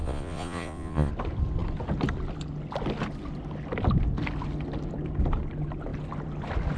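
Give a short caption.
Irregular knocks, bumps and water noise from handling gear and paddling on a fishing kayak.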